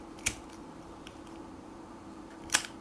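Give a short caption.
Brass Zippo lighter handled in the hand: sharp metallic clicks of its lid and case, three loud ones and a few faint ticks, over a steady low hum.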